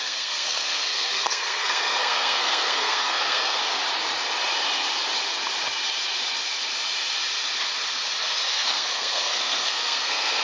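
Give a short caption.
Container freight train passing close by at speed: a steady loud rush of the wagons rolling over the rails.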